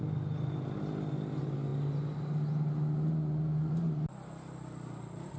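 Heavy diesel engine of a tour bus running close by on a climbing road, its pitch rising slightly as it pulls. It cuts off abruptly about three and a half seconds in, leaving a quieter, steadier engine sound.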